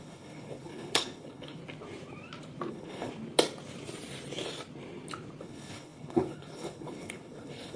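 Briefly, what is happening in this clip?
A person eating pork close to the microphone: chewing and biting, with a few sharp clicks of a utensil or dish.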